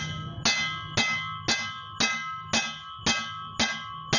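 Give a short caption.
Hammer striking the steel yoke of a Toyota Kijang propeller shaft to drive out the universal joint (cross joint).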